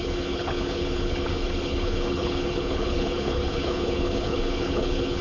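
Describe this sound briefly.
Okuma MULTUS U4000 multitasking machine milling a clevis part: the spindle and cutter run with a steady tone over a constant machine rumble.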